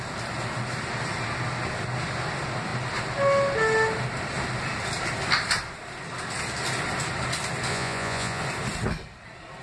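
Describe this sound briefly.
Steady running noise of a Kawasaki R188 subway car heard from inside the car.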